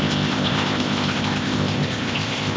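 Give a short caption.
Steady rush and trickle of running water from aquarium filtration, with a constant low hum from the tank pumps underneath.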